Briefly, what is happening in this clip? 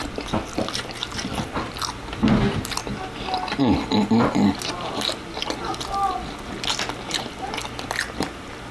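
A person chewing and biting food close to the microphone: open-mouthed eating with many short, sharp crackles scattered throughout.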